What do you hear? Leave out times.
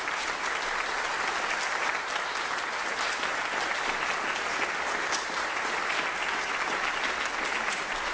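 Audience applause, steady and dense clapping.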